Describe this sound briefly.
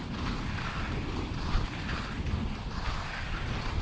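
Wind buffeting the microphone.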